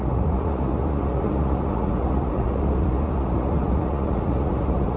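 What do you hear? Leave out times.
Car driving at highway speed, a steady low rumble of tyre and road noise with no changes.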